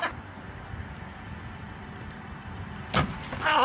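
A low steady outdoor rumble, then one sharp crack about three seconds in, followed at once by a person's short cry.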